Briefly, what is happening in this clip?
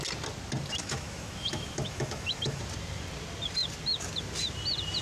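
Baby chicks peeping.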